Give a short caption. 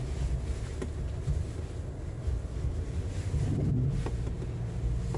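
Ford Maverick Tremor pickup heard from inside the cab, crawling over a rutted dirt trail: a steady low engine and road rumble.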